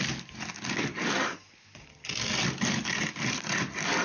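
Serrated bread knife sawing through the crust of a home-baked loaf on a wooden board, in rasping back-and-forth strokes with a short pause about halfway.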